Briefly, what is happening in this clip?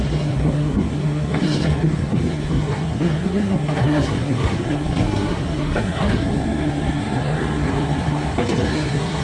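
Electric train heard from the driver's cab as it pulls away from a station: a motor whine rising in pitch as it gathers speed, over a steady low hum.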